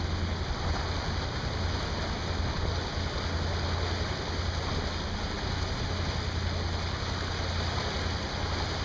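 Steady wind buffeting the microphone over water rushing and lapping around a small boat, with a constant low rumble underneath.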